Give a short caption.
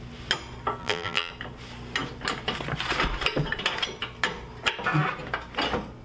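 Irregular metal clinks, taps and knocks as steel deck hanger pins and brackets are handled and worked into place on a zero-turn mower's cutting deck, over a steady low hum.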